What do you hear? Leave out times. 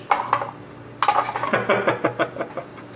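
Hard clear plastic card box and a stack of trading cards being handled.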